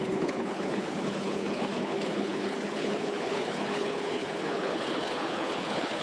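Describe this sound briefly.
Coast Guard 45-foot Response Boat-Medium running at speed: a steady engine drone under the loud rush and hiss of its bow wake and spray.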